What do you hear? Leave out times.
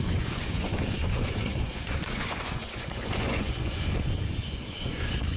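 Mountain bike ridden fast along dirt singletrack: wind buffeting the camera microphone over the rumble of the tyres on the dirt, with scattered clicks and rattles from the bike throughout.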